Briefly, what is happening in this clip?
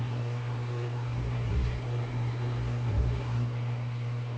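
Steady low mechanical hum, with a few faint bumps.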